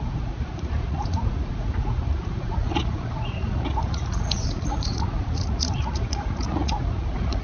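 Long-tailed macaques grooming and handling twigs at close range: scattered soft clicks and rustles, thickest in the middle, with many faint short chirps, over a steady low rumble.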